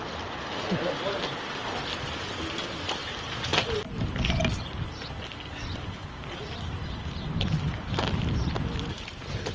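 Wind buffeting the microphone in low rumbling gusts, under faint, indistinct voices.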